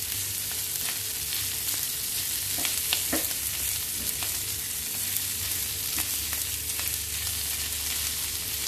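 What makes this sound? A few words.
frying pan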